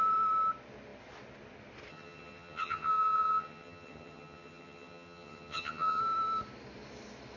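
Cockatiel whistling: three flat, steady whistle notes of about half a second each, about three seconds apart, each led by a short sharp chirp.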